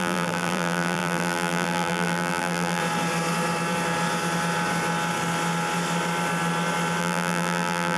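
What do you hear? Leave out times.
Snowmobile engine running steadily at speed, heard from on the moving machine.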